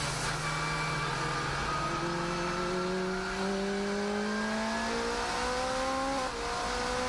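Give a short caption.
Supercharged Lotus Exige engine under hard acceleration, heard from inside the cockpit.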